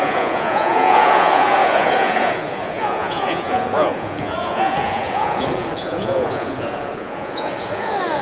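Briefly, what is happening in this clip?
Live gym sound of a basketball game: a basketball bouncing on the hardwood court and a crowd of spectators talking in the echoing hall.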